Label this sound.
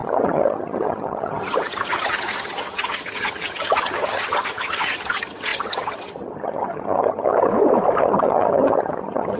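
water splashing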